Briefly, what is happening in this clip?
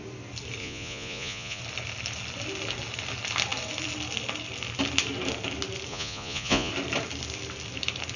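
Homemade koozh vathal (rice-flour fryums) sizzling and crackling as they deep-fry in hot oil in a kadai.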